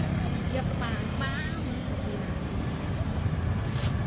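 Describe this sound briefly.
Busy street-market ambience: a steady low rumble of motorbike and road traffic.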